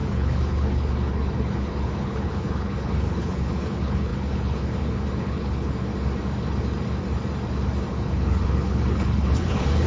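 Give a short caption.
Scania N230UD OmniCity double-decker bus's diesel engine and road noise, heard from the upper deck as a steady low hum.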